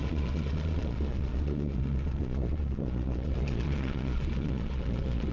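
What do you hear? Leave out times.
Farm tractor's diesel engine running steadily under load as it pulls a trailer loaded with stones along a dirt track.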